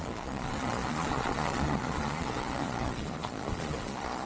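Ski bike's skis sliding and scraping over packed snow, a steady rushing noise with a low rumble.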